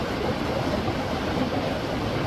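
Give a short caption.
Steady rushing of a mountain stream's running water.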